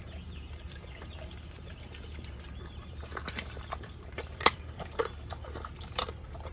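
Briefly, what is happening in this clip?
A pit bull chewing a whole raw chicken: sharp crunches and cracks of bone at irregular intervals, over a steady low hum.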